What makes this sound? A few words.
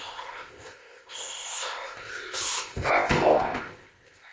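heavy bag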